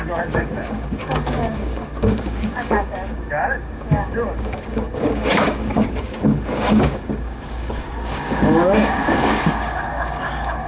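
Cardboard box being opened and handled by hand, with scattered sharp knocks and scrapes, and a stretch of plastic-bag rustling about eight and a half seconds in as a wrapped football helmet is pulled out. Faint voices from a TV broadcast run underneath.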